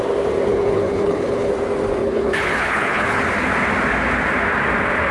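O-gauge model trains running on track: a steady motor hum with wheel noise on the rails. About two and a half seconds in, the sound changes abruptly to a brighter rumble and rattle of a freight train rolling close by.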